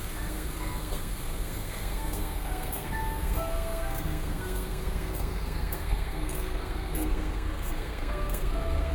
Funeral, Zoom H4n+ Soundman OKM II